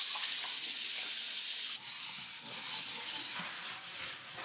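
Water running from a kitchen faucet into a stainless steel sink as dishes are rinsed, a steady splashing hiss that drops out briefly twice around the middle.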